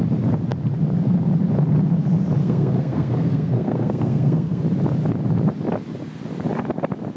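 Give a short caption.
Strong storm wind buffeting the microphone in a loud, steady rumble, with surf breaking on the shore underneath.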